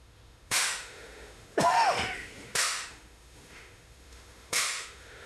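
Four sharp percussive strikes, three about a second apart and the last after a longer gap, each ringing out briefly in the reverberant hall; a short voice sound comes with the second strike.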